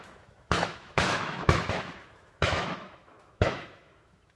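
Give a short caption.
Shotguns firing at driven partridges.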